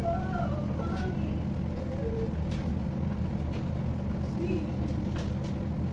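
A steady low rumble and hum, even in loudness, from a kitchen where a lidded pan is cooking on a gas stove, with faint short pitched sounds now and then above it.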